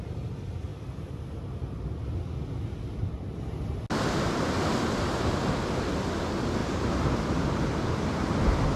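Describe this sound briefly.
Ocean surf surging and breaking against rocks, with wind buffeting the microphone.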